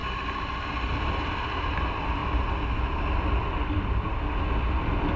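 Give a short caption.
Motorcycle riding along a road: engine running under a heavy low rumble of wind and road noise.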